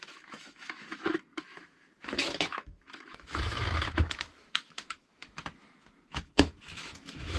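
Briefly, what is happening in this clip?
Handling noise from a homemade retractable cord reel built from a vacuum cleaner's cable reel in a PVC pipe drum: the rubber power cord is pulled out and fed back in, rustling and sliding, with irregular clicks and knocks of the plug and drum on a wooden bench.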